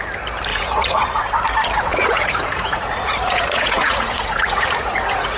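Water birds calling in the background, a scattering of short calls and chirps.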